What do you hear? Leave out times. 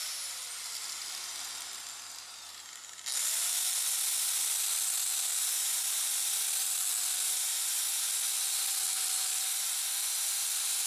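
A small high-speed grinding wheel grinds a steel splined gear shaft, its motor whining at a steady pitch. It is switched off and on several times, the whine falling away as it spins down each time.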